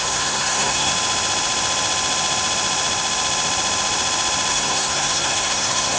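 Antique Allis-Chalmers 10 hp electric motor running steadily at speed, started on 110 volts with a capacitor bank, giving an even hum and whine.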